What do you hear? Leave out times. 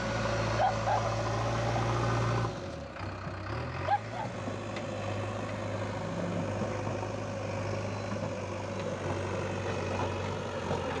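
JCB backhoe loader's diesel engine running while the front loader bucket scoops and pushes soil.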